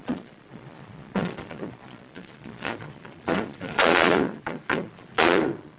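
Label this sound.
explosions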